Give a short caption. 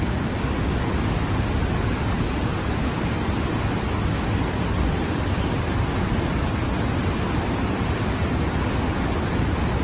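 Heavy rain falling steadily on open water and grass, an even hiss.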